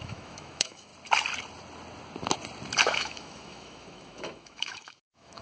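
Water lapping and sloshing in short, irregular splashes, with a brief break a little before the end.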